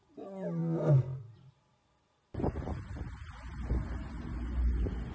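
Lioness roaring: a short grunt, then one deep call about a second long that falls in pitch. After a brief silence a steady low rumble starts suddenly.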